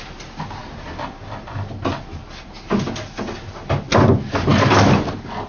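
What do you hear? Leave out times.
Wooden wardrobe doors being opened and shut and things handled inside it: a series of separate knocks and clicks.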